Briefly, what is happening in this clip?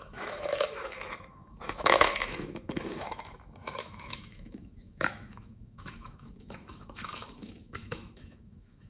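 Slime and plastic slime containers handled by hand as they are opened and emptied into a glass tray.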